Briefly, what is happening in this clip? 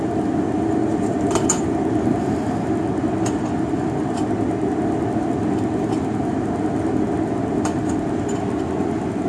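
Steady background hum, broken by a handful of short, sharp metallic clicks and knocks as a square steel-tube bracket is handled and held in place on an ATV's rear frame.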